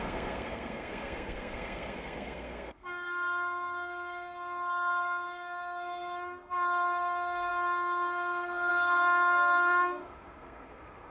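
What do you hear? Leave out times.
An Indian Railways train running past, its rushing noise fading away.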